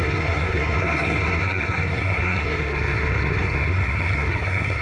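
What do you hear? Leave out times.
Motorcycle riding sound picked up by a bike-mounted action camera.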